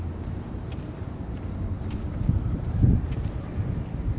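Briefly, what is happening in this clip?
Wind buffeting the microphone over a low outdoor rumble.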